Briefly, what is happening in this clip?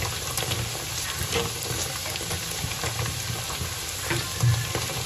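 Paneer cubes sizzling steadily as they shallow-fry in oil in a kadai.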